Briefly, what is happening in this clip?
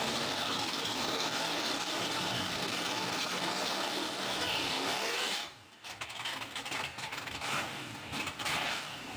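Pontiac Firebird Trans Am's V8 held at high revs through a burnout, the rear tyres spinning on the pavement.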